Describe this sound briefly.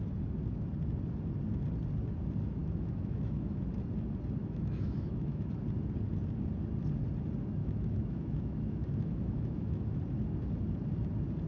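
Cabin noise of an Airbus A330-300 with Rolls-Royce Trent 700 engines at takeoff power: a loud, steady low rumble of engines and airflow as the jet lifts off and climbs.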